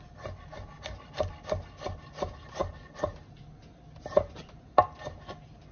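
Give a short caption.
Chef's knife chopping tomatoes on a wooden cutting board.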